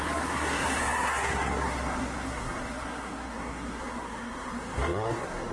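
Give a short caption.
Stock exhaust of a BMW 335i's twin-turbo straight-six, heard at the tailpipe.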